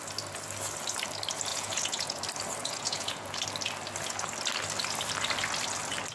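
Batter-coated fish pieces deep-frying in hot oil: a steady sizzle with many small crackles as the pieces are lowered in one by one. This is the first fry, in hot oil over a low flame.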